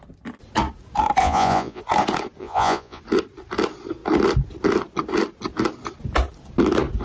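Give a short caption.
Chalk crunching close to the microphone as pieces are bitten off and chewed: a fast, irregular run of sharp crunches and crackles.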